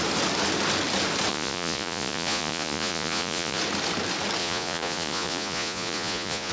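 Assembly members applauding by thumping their desks: a dense, steady patter of many quick knocks that slowly fades toward the end.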